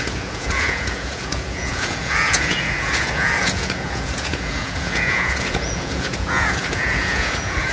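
Crows cawing: several harsh calls, repeated every second or two.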